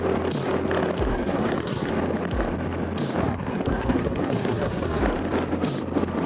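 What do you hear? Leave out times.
Wind rushing and buffeting on the microphone of a Suzuki Burgman Street 125 scooter under way, with the scooter's 125 cc engine running underneath.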